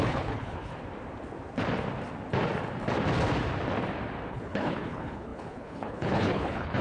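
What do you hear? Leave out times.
Aerial fireworks shells bursting in a steady barrage.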